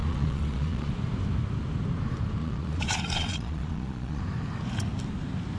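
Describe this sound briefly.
Small boiled periwinkle and mussel shells clattering against a thin aluminium camping saucepan and its metal lid as they are tipped out, in two bursts.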